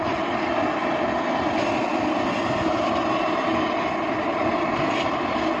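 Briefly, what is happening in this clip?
Coin-operated car wash vacuum running steadily as its hose nozzle sucks dirt from a car's seats and floor carpet.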